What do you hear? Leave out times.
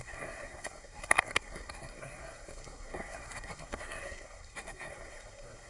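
Underwater sound picked up by a snorkeler's camera: a steady rush of moving water, broken by a few sharp clicks here and there.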